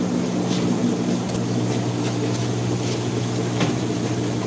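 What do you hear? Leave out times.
A steady low machine hum, with a few light clicks and knocks on top.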